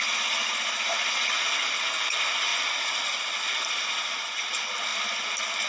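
Steady hiss of stormy wind and rain, with a few faint ticks.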